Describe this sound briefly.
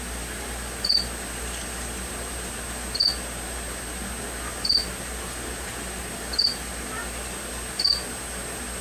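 A cricket chirping.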